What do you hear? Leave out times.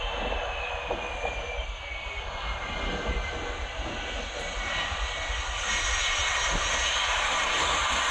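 Asiana Airlines Airbus A330-300 jet airliner landing: a faint engine whine falls slowly in pitch.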